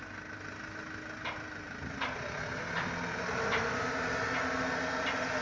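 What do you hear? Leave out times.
Diesel engines of an excavator and a dump truck running as the truck tips its load.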